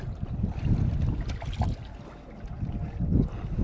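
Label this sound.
wind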